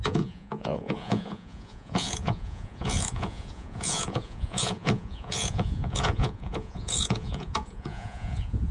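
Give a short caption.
3/8-inch drive socket ratchet clicking in a long series of sharp clicks as it works stubborn, oil-soaked tail-light mounting bolts loose.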